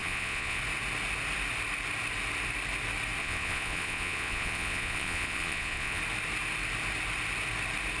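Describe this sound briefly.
Sport motorcycle riding at a steady speed: continuous engine and wind-and-road noise that holds even throughout, with no shifts or revving.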